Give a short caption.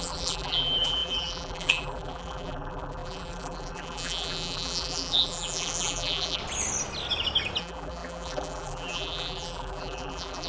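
Songbirds singing in short, repeated warbling and chirping phrases with brief pauses between them, over a faint low steady hum.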